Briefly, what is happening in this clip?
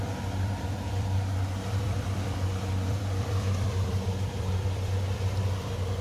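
Fishing boat's engine running steadily under way, a low drone with a few steady tones above it, over the rush of the wake and wind.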